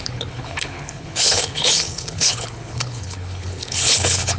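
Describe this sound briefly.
Close-miked eating of meat and rice by hand.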